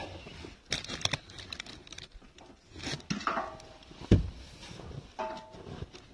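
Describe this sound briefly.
Scattered rustling and light clicking.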